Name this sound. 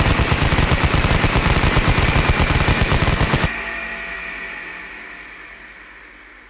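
machine gun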